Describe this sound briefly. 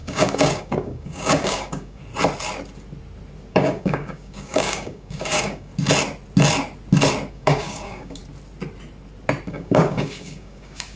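Kitchen knife slicing fresh ginger on a plastic cutting board: a run of separate, sharp knife strokes against the board, uneven in pace, with short pauses between runs.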